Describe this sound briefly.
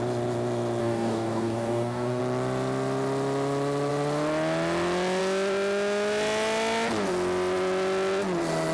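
Honda CBR1100XX Super Blackbird's inline-four running through Takkoni mufflers with straight pipes, heard from under the seat while riding. The engine note rises and falls with the throttle.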